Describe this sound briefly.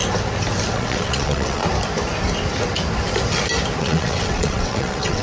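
Hands mixing and scooping rice on stainless-steel plates while eating by hand: scattered light clicks and scrapes against the metal.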